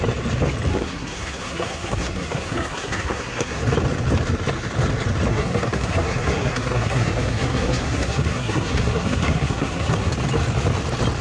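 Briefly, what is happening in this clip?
Horse-drawn wooden cart rolling along a paved path: a steady, loud rumble and rattle from its wheels and frame, with many small irregular knocks.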